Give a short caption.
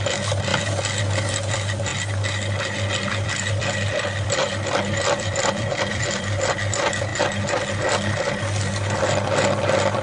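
Motorized meat grinder running with a steady hum while its auger crushes crisp wafer-roll cookies with a dense crackling crunch.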